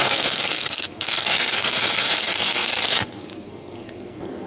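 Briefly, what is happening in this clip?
Stick (MMA) arc welding with a DC inverter welder on steel angle iron and plate.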